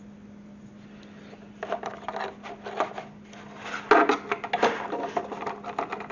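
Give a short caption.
A small storage box for miniatures being handled by hand: bursts of rubbing and scraping as it is opened and closed on a tabletop, with a few sharp knocks. A steady low hum runs underneath.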